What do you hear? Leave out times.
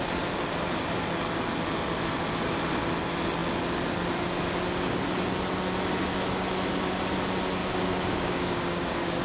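Motor and propeller of a fixed-wing FPV model plane heard through its onboard camera, a steady whine over constant wind rush.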